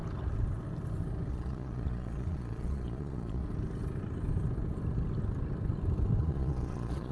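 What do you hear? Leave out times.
Cast net being handled in shallow water.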